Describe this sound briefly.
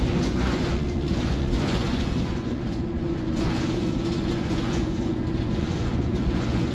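Single-deck diesel bus heard from inside the passenger saloon, under way with a constant low rumble.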